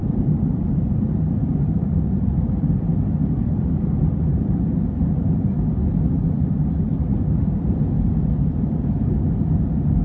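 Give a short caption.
Cabin noise of an Airbus A320 on its takeoff roll: the jet engines at takeoff power and the rumble of the wheels on the runway, a loud, deep, steady noise.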